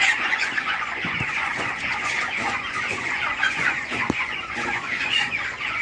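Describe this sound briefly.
A large flock of 25-day-old broiler chickens in a shed, many birds clucking and cheeping at once in a steady, dense chatter that grows louder over time.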